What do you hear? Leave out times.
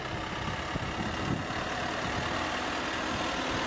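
Minibus interior on the move: steady engine and road noise with a sustained whine, heard from inside the cabin.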